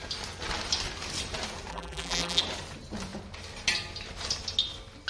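Scattered light clinks and knocks of steel kitchen utensils and pans near a gas stove.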